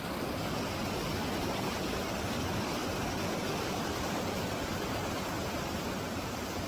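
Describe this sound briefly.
Fast mountain creek rushing over rocks and a small cascade.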